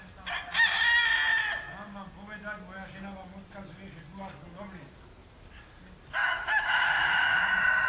Očová, Slovakia, Mateja Bela Funtíka - o osveti / on enlightenment
Binaural recording made at the birthplace of the proponent of Slovak Enlightenment Matej (Matthias) Bel (1684 – 1749)